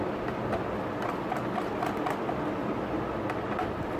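Small, irregular clicks and ticks of a screwdriver turning and seating the screws of a laptop-style CPU heat sink on a motherboard, with one sharper click near the end, over a steady background hiss.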